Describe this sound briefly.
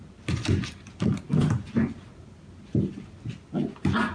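Small shaggy dog playing.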